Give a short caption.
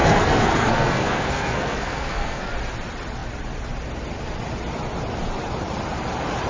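Sea surf washing onto a beach.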